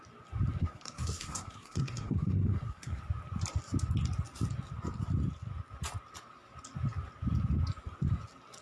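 Foil chocolate wrappers crinkling as they are unwrapped by hand, over irregular low rumbling bumps that are the loudest sound, with a faint steady high hum throughout.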